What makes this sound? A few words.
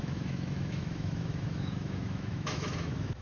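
road traffic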